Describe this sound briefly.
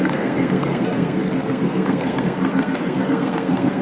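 O gauge model freight cars rolling along three-rail track: a steady rumble of metal wheels on the rails, with scattered light clicks.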